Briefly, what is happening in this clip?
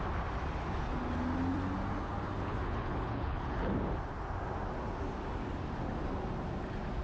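Wind buffeting the microphone of a moving camera over steady city street traffic, with cars running close by.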